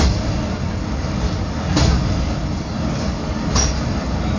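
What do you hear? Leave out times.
Czech Railways class 810 diesel railcar standing with its engine idling: a steady low rumble.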